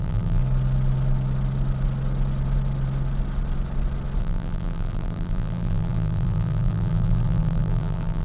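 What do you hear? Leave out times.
Car engine heard from inside the cabin while driven at speed on a circuit, over a constant low road and wind rumble.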